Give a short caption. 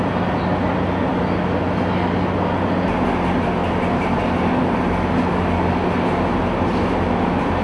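AAV-7A1 amphibious assault vehicle's diesel engine running and its steel tracks clattering as it drives past. A steady low hum runs throughout.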